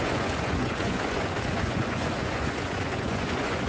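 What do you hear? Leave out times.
Heavy rain falling on the tent fabric, heard from inside the tent.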